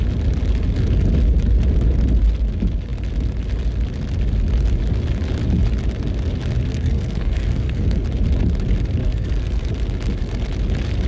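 Low rumble of a car driving on a wet road in rain, heard from inside the cabin, with light rain pattering on the car. The rumble swells briefly about one and a half seconds in.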